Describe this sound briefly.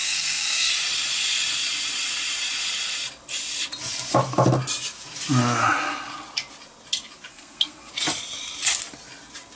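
Butane hissing as it is injected from a refill can through a filler valve newly fitted to an Imco G11 lighter's tank.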